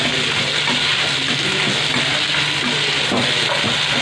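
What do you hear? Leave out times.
Chopped onions and chillies frying in hot oil in a pan, with a steady sizzle. A spatula stirs them, knocking and scraping against the pan now and then.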